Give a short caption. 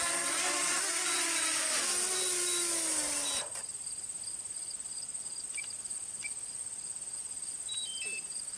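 Small quadcopter drone hovering low and setting down.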